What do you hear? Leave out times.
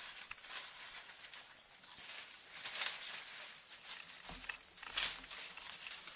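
Steady high-pitched chorus of insects, with a few soft rustles and clicks.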